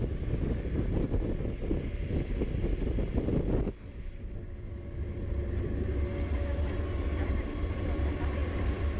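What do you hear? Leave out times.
Pickup-truck bus running fast along the road, a loud, rough rush of wind and road noise.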